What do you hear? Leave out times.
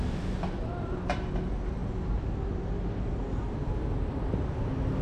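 Road traffic on a city high street: a steady rumble of vehicles running by.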